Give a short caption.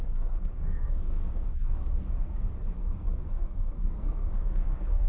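Strong sea wind buffeting the microphone on a container ship's open deck: a loud, steady low rumble that swells and eases slightly.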